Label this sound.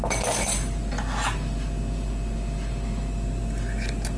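lock cylinder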